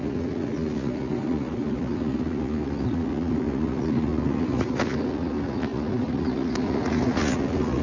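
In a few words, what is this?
hum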